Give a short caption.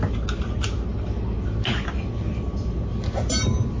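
Kitchen utensils and dishes clinking and knocking while a pasta salad is being prepared: a few scattered sharp clinks.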